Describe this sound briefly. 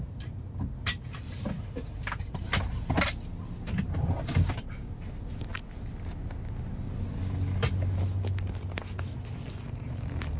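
Road vehicle running with a steady low rumble, with scattered clicks and knocks over it.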